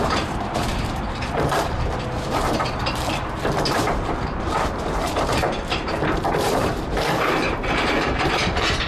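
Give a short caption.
Irregular clanks and knocks of a steel tie-down chain and wooden cribbing blocks being handled, over a steady low hum.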